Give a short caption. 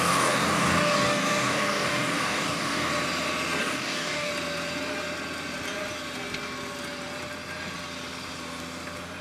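Case IH Puma 215 tractor's six-cylinder diesel engine running steadily under load while pulling a land leveller through the soil.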